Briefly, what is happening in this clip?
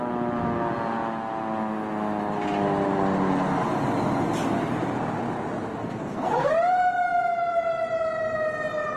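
Fire engine's mechanical siren coasting down in one long, slow falling tone that grows louder as the 2020 Rosenbauer Commander pumper approaches.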